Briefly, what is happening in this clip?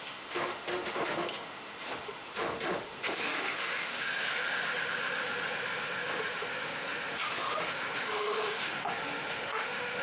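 Kitchen knife chopping on a wooden cutting board, with irregular sharp knocks in clusters as searobin skin is cut into thin strips.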